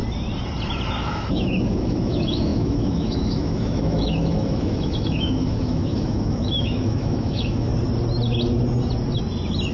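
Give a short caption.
Many small birds chirping and calling over a steady low hum.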